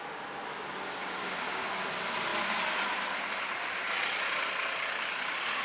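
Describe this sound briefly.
A heavy road vehicle passing close by.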